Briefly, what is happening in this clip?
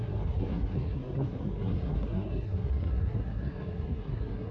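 Indian Railways passenger coach rumbling along the track, heard from its open door, with wheels knocking over rail joints as the train slows for a speed restriction.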